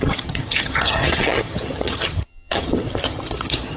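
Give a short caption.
Close-miked eating sounds of a person eating soft cream cake from a spoon.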